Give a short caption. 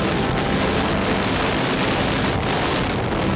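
Freefall wind rushing over the camera microphone during a tandem skydive.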